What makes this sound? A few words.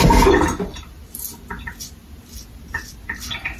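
safety razor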